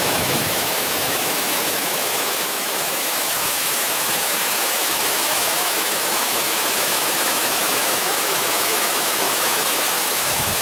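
Waterfall pouring down a rock face: a steady, loud, even rush of falling water.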